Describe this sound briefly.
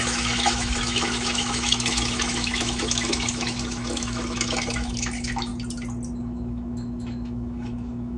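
Apple-soaking liquid pouring out of a three-liter jar into a stock pot.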